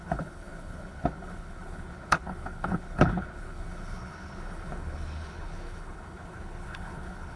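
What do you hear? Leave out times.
A camper's hinged window being unlatched and pushed open: scattered clicks and knocks from the plastic latches and frame over a steady faint hiss.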